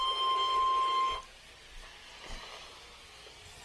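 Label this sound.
weather radio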